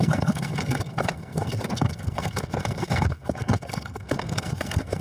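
Irregular knocks, clunks and scraping as a thick 6-gauge power cable is pulled and worked through a conduit, several knocks a second at uneven spacing.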